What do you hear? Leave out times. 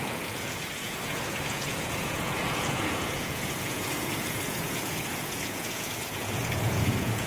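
Torrential rain pouring down hard and steadily in a severe thunderstorm, driven by gusting wind.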